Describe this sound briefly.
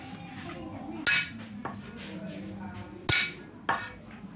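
Cleaver chopping on a thick round wooden chopping board.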